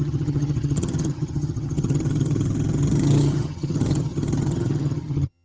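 Honda CRF70 dirt bike's small single-cylinder four-stroke engine running under throttle as it rides over a dirt berm, with a sharp knock right at the start. The engine note drops a little after three and a half seconds in, then picks up again.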